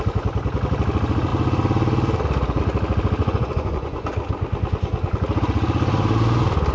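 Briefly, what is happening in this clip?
Royal Enfield Classic 350 BS6's single-cylinder engine running at low road speed, its exhaust thumping in quick even pulses.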